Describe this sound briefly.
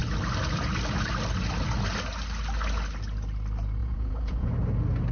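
Della portable twin-tub washing machine agitating a load of clothes: a motor hum under churning, sloshing soapy water.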